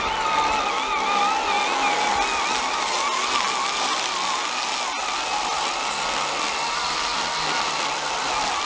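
Electric motors of a child's ride-on John Deere toy tractor and its tow-behind mower whining steadily while cutting through thick grass, the whine wavering in pitch as the load changes.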